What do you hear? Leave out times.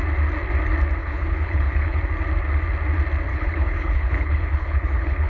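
Steady wind buffeting on a bike-mounted action camera's microphone, mixed with the rumble of road-bike tyres on tarmac.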